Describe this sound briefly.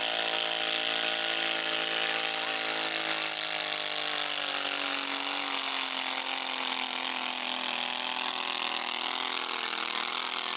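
A stock garden pulling tractor's engine runs hard under full load as it drags a weight-transfer sled.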